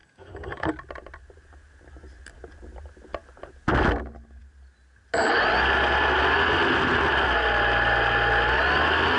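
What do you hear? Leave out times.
Clicks and knocks of the quadcopter being handled and set down, with one louder knock.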